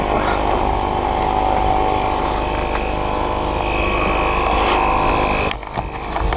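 A faint steady hum, then one sharp knock on the helmet-mounted camera near the end as the downhill bike is laid down and the camera is handled.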